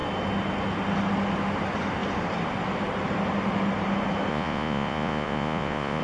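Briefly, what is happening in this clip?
Ship's engine running steadily: a low drone with a hum that fades and returns, under an even wash of noise.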